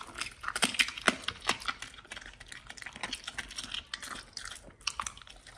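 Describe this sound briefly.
A pit bull chewing a raw duck wing fed by hand, its teeth crunching through the bone and skin in quick, irregular crunches and wet clicks.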